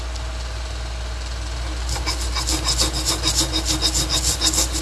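Stone pestle grinding garlic, candlenut, coriander seed and salt on a stone mortar (Indonesian cobek and ulekan), a gritty rasping in quick regular strokes that starts about two seconds in. A steady low hum runs underneath.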